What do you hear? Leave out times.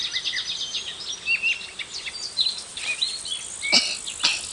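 Outdoor ambience of small birds chirping and twittering all through.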